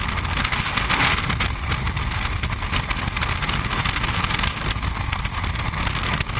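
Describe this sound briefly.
Freefall wind rushing over a skydiver's camera microphone: a loud, steady rush of air that starts abruptly as the jumper leaves the aircraft.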